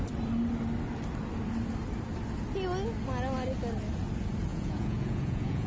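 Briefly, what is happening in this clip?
Street ambience: a steady low rumble of road traffic with faint voices in the background.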